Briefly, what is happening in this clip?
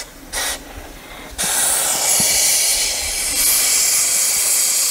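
Oxy-fuel cutting torch hissing as it cuts a rounded-off wheel nut off a Budd wheel stud.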